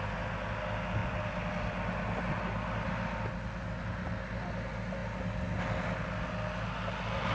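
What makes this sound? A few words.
tractor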